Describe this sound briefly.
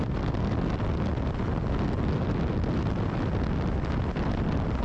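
Steady wind rush on the microphone of a motorcycle ridden at a constant speed, with the BMW S1000XR's engine and tyre noise underneath, unchanging throughout.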